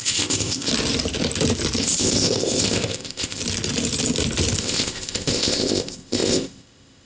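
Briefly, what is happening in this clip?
Costume jewelry clinking and rattling as a hand rummages through a heap of beaded necklaces, metal chains and bracelets.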